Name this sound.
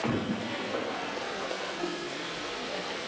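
gas jet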